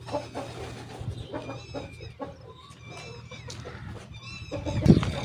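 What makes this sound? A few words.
pigeon wings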